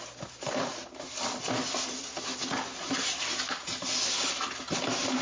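Cardboard box being handled and opened by hand: rustling and scraping of the card flaps with several sharp taps and knocks.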